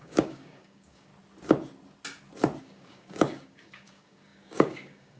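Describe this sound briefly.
Kitchen knife slicing garlic cloves on a plastic chopping board.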